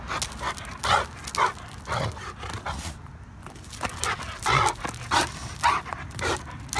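Rottweiler panting, short breaths coming about two a second.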